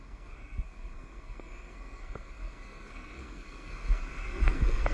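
Kayak running a shallow river rapid: a steady hiss of rushing water with a few light knocks, then about four seconds in the bow plunges into the whitewater, and loud splashing and rumble from spray hitting the camera take over.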